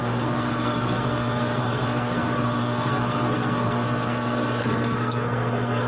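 Metal lathe motor running steadily while a cutoff tool parts off a length of seamless tube. About three-quarters of the way in, a faint high cutting tone sinks slightly and stops with a couple of clicks as the cut ends.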